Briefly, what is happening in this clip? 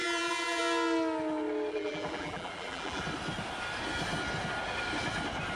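Grade-crossing warning bell ringing steadily as a Metro-North commuter train approaches.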